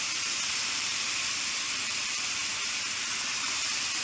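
Raw ground beef with diced onion and green bell pepper sizzling in a hot skillet: a steady, even hiss.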